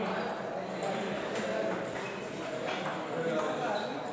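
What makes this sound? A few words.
table tennis ball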